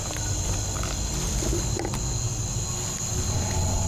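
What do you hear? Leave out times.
Night insects, crickets, keep up a steady high-pitched chorus over a low rumble.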